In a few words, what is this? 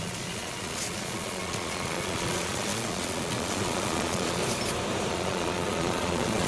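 fire engine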